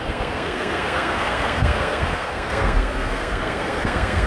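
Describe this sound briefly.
Sea waves washing and surging in a narrow rock gully below the cliffs, a steady rushing noise. Wind buffets the microphone in gusts.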